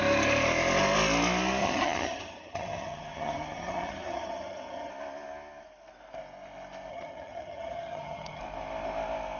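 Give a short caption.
Vespa T5 scooter's two-stroke single-cylinder engine revving as it pulls away.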